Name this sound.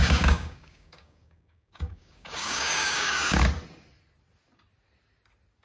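cordless drill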